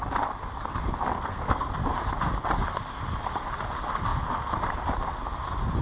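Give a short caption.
Vehicle driving over a rocky track: a steady low rumble with a dense, uneven clatter of stones and knocks under the tyres.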